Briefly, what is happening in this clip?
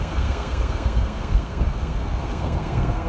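Nissan 350Z's VQ35HR V6 engine pulling on track, heard from inside the cabin under a heavy, steady rumble of road and wind noise. The engine note rises and falls as the car is driven.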